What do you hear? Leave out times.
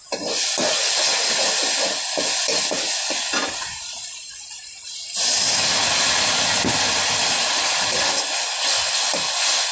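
Curry ingredients frying in hot oil in a kadai over a wood fire.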